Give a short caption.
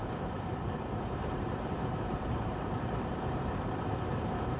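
Semi truck's diesel engine idling, a steady low rumble heard from inside the cab, with a faint steady hum over it.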